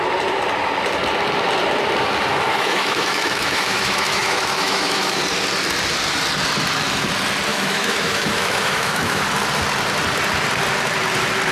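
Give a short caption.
N gauge model Class 43 HST measurement train running on the layout track: a steady rushing whir of wheels and motor that swells and eases as it passes.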